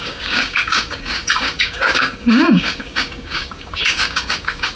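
Crisp crunching and chewing of a raw hybrid cucumber close to the microphone, a run of sharp crackling bites. About two and a half seconds in there is a brief rising-then-falling voiced sound.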